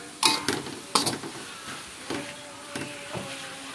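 Metal spatula scraping and knocking against a metal wok while stirring pounded cassava leaves: a quick run of sharp scrapes in the first second and a half, then a few softer ones.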